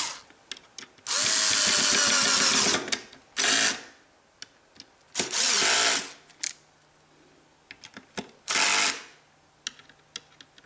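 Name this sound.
cordless drill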